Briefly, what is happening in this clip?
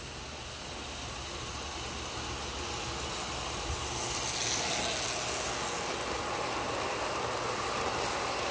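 Lionel O-gauge model freight train running on three-rail tubular track.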